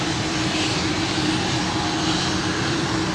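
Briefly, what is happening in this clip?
Airbus A320 airliner on final approach, its jet engines a steady rumble and hiss with a low hum.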